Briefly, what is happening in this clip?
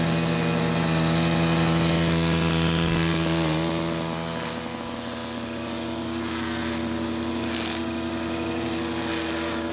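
Stihl KM 130 combi-engine brushcutter (4-MIX engine) running unevenly at low speed.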